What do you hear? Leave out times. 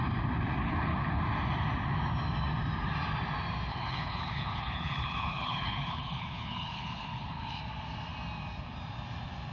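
Jet airliner's rear-mounted engines.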